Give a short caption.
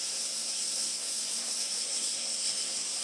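Steady loud hiss of running factory machinery.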